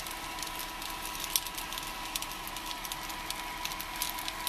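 Leftover jambalaya reheating in a pan on an induction cooktop: faint, irregular pops and crackles over a steady high electrical whine.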